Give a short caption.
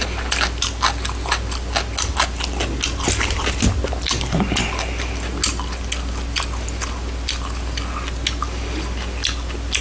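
A person chewing food close to the microphone: irregular sharp wet mouth clicks and smacks, a few louder stretches of chewing between them.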